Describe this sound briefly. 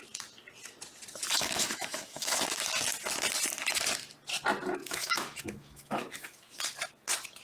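Clear plastic card sleeves crinkling and rustling as trading cards are slid into penny sleeves and a rigid top loader, in irregular bursts with a few sharp clicks.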